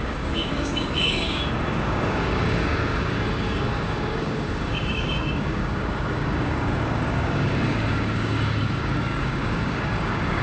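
Large diesel farm tractors running steadily as they drive past in a convoy with cars, one passing right beside the microphone near the end.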